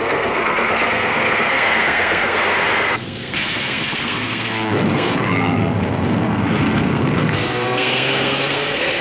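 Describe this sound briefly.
Air-raid soundtrack: propeller warplane engines droning, with repeated falling-pitch passes as the planes dive. Heavy gunfire and explosions run through it.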